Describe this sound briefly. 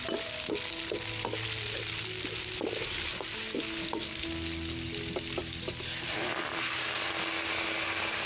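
Snake meat and aromatics stir-frying in hot oil in a metal wok.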